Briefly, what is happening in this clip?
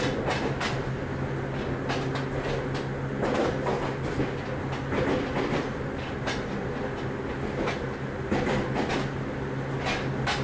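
Ryutetsu 5000-series electric train running.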